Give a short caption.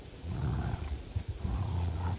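A Tamaskan and a German shepherd play-fighting.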